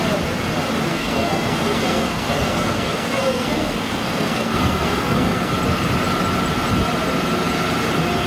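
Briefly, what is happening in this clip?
Indistinct voices over a constant, engine-like machine hum, steady and loud throughout.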